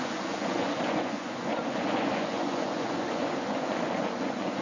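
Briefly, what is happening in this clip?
Ocean surf breaking and washing up a sand beach, a steady rushing sound with gentle swells, mixed with wind buffeting the microphone.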